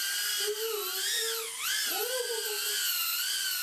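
Motors and propellers of an Emax EZ Pilot Pro micro FPV drone whining in flight, the pitch wavering up and down with throttle, dipping sharply about two seconds in and climbing back.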